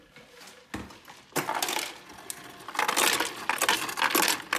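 Ice cubes clattering out of a refrigerator's door ice dispenser into a blender jar, in a dense rattle that starts about one and a half seconds in and is loudest in the second half. A low thump comes just before it.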